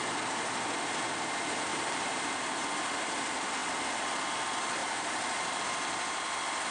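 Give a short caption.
Front-loader garbage trucks at work.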